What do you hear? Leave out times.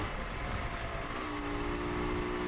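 Rajdoot 175's single-cylinder two-stroke engine pulling the motorcycle along at road speed.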